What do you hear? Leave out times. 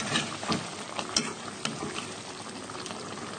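Chicken curry sizzling in an iron kadai, with a metal ladle stirring it, clinking and scraping against the pan in irregular knocks.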